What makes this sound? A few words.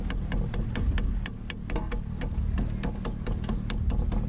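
ticking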